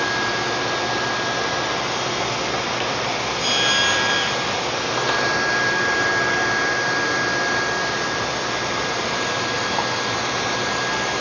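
Table saw running with its blade tilted to 45 degrees, a steady motor noise with a thin whine. About three and a half seconds in it grows louder and brighter for a second or so as the blade cuts a bevelled relief along a wooden cleat piece.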